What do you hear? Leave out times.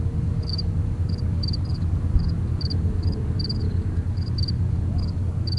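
Shoreline evening ambience.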